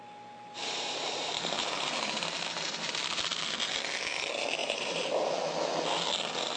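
High-pressure water jet of a Vapo Pro waterjet cutting machine hissing loudly as it cuts a sheet of foam insulation. The hiss starts about half a second in, after a quieter stretch with a faint steady tone.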